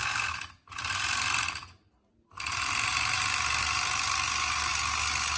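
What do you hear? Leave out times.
Restored three-needle industrial sewing machine running in stop-start bursts.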